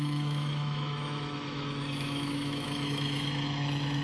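Self-propelled walk-behind lawn mower's engine running steadily while mowing.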